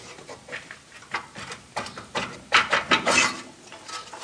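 Brake caliper and other metal front-end parts being handled by hand: irregular metallic clinks, taps and scrapes, with the loudest clink just before the end.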